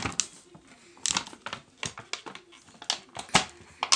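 Irregular sharp clicks and knocks with plastic crinkling as a plastic-wrapped penny board and its wheels are handled and pulled from the packaging.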